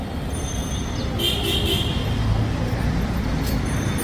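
Steady city road traffic rumble, with a brief high-pitched horn toot about one and a half seconds in.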